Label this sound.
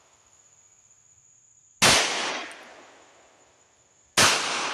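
pistol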